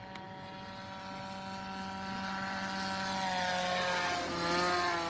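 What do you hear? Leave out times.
Arrowcopter AC20 model gyrocopter, driven by a Hacker Q80 electric motor and pusher propeller, making a low pass.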